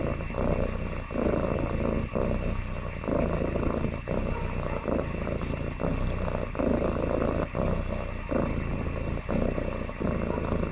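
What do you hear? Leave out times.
Domestic orange tabby cat purring contentedly close up, a steady low purr that swells and breaks in a regular rhythm with each breath in and out.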